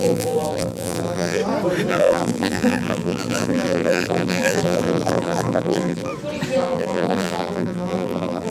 restaurant: Carnival 2010 - 2 restaurant: Carnival 2010